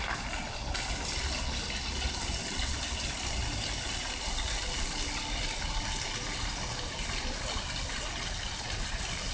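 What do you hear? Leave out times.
Floor fountain's water jets spraying up and splashing back down onto wet paving: a steady, even rush of water.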